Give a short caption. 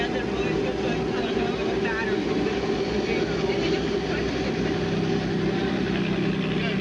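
Boat engine running steadily, a continuous drone with a held tone, with indistinct voices talking over it.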